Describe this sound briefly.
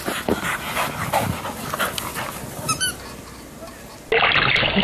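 Dogs panting and breathing.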